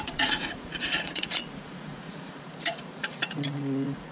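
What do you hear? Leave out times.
Steel clutch plates clinking and jingling metal-on-metal as they are dropped into a 4L60E transmission case.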